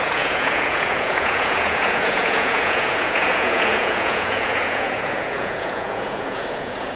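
Crowd applauding in a sports hall after a point is won, swelling and then fading toward the end.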